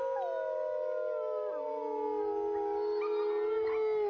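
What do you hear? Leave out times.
Wolves howling in chorus, with several long howls overlapping and gliding slowly in pitch. Among them is a man's imitation howl through cupped hands.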